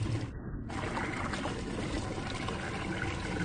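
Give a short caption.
Water swirling and draining down a whirlpool vortex.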